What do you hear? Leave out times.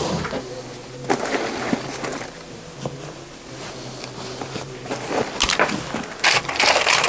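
Scattered sharp knocks and clicks of objects being handled in a small room, with faint room tone between them.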